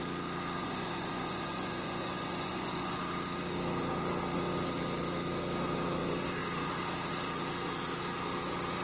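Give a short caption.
Pressure washer engine running steadily while a rotary surface cleaner cleans concrete.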